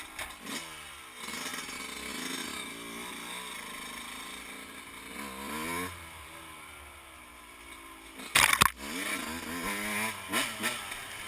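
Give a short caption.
Yamaha YZ125 two-stroke single-cylinder motocross engine being ridden, its pitch climbing and falling with the throttle.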